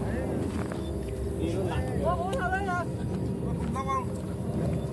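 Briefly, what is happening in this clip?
Outdoor ambience: a steady low rumble with a constant low hum running through it, and people talking now and then in the background.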